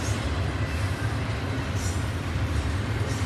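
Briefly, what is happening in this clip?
Double-stack intermodal container train's well cars rolling past: a steady low rumble of steel wheels on the rails, with faint clicks here and there.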